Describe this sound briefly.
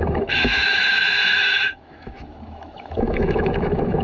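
Scuba diver breathing through a regulator underwater: two breaths, each a low rush of exhaled bubbles and a sharp hiss of air through the regulator.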